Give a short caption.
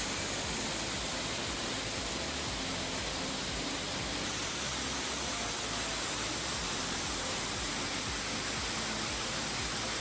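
Steady rush of water from Sabbaday Falls, a small waterfall.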